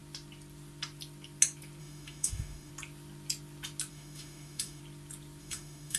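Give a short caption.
Someone licking chocolate off his fingers: faint, irregular little mouth clicks and smacks over a steady low room hum.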